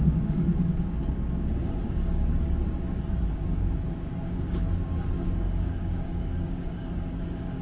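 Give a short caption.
A streetcar running along its tracks, heard from inside the car.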